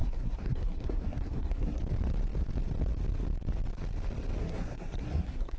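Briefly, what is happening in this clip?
Heavy, low wind buffeting on the microphone of a motorcycle riding at cruising speed, with the IZh Jupiter 5's two-stroke twin engine running steadily under it.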